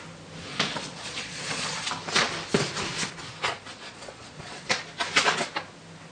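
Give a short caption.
HP Officejet Pro 8600 inkjet printer running a double-sided print job.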